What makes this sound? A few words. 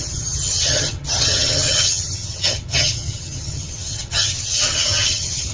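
spray can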